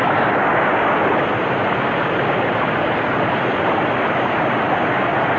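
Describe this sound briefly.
Whitewater rapids rushing steadily, an even, unbroken wash of water noise with a dull top from the old film soundtrack.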